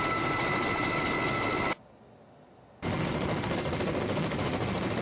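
Helicopter noise with two steady high whining tones, heard from the air, cutting off abruptly about one and a half seconds in. After about a second of near silence, a Kamov Ka-27 helicopter's coaxial rotors run with a fast, even chop.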